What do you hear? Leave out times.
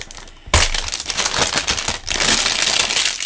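Clear plastic shrink wrap being picked at and torn off a trading card hanger box.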